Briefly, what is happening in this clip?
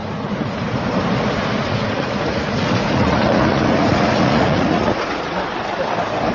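Toyota Hilux pickup driving through a shallow river ford: the engine running under the rush and splash of water thrown up by the tyres.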